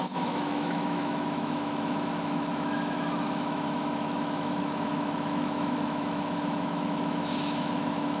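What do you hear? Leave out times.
Automatic car wash equipment running.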